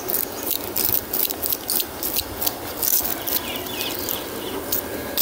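Dry sunflower head crackling and rustling as seeds are rubbed out of it by hand: faint, irregular crisp crackles.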